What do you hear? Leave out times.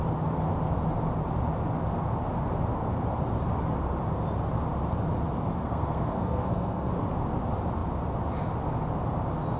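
Outdoor ambience on a webcam microphone: a steady low background noise, with faint, short, high bird chirps here and there.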